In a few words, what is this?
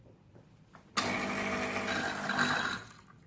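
espresso machine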